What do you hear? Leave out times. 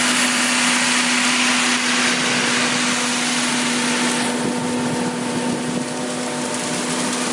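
John Deere 4730 self-propelled sprayer's diesel engine running steadily under load as it drives through tall corn, a constant drone with a steady hum.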